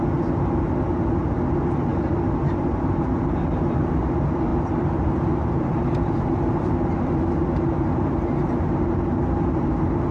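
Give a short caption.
Steady cabin noise inside a Boeing 737-800 airliner: an even drone from its CFM56-7B engines and the air around the cabin, with a constant hum and no change in pitch or level.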